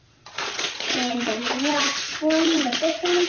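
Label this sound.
plastic packet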